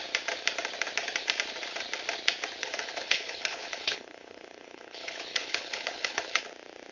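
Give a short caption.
Small electric motor and plastic gearbox of a Lego Technic walking robot dog whirring while its gears clatter and its plastic feet tap rapidly on a wooden table. The clattering eases off and picks up again several times.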